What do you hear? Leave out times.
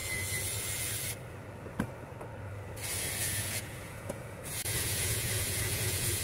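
Metal multiple tool pressed against a spinning polishing wheel on a bench grinder: a steady high hiss of metal rubbing on the wheel, with a low motor hum underneath. The hiss breaks off briefly a few times.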